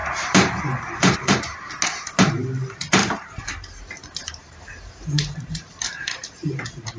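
Marker pen scratching and tapping on paper while writing in cursive, a string of short strokes with a pause in the middle.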